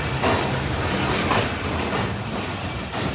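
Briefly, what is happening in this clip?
Pakistan Railways passenger train running, heard from on board: a steady rumble of wheels on the rails, with irregular clicks from the rail joints.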